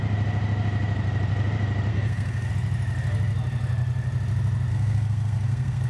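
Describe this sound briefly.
A 2024 Moto Guzzi Stelvio's 1042 cc V-twin is started for the first time from new. It fires up and settles into a steady, loud idle, with a thin high whine over the low engine note.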